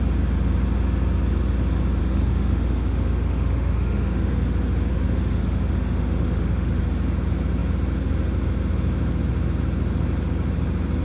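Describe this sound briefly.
Heavy machine's engine idling steadily, a low, even hum.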